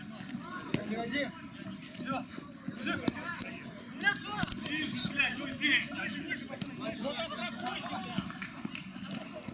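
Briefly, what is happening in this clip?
Players' voices calling and shouting across a futsal pitch during play, with occasional sharp knocks of the ball being kicked.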